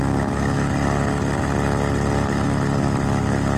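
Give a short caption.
Light aircraft's piston engine and propeller running just after start.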